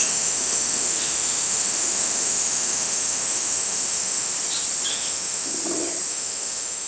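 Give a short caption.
Steady high-pitched chorus of insects buzzing.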